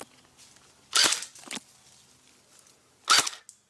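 Airsoft rifle firing single shots: four sharp cracks at uneven spacing, the first about a second in.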